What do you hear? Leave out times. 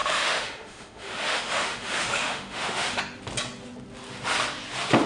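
Cardboard and metal scraping as a long black square-tube part is slid out of a long cardboard box on a wooden workbench: several drawn-out rubbing scrapes.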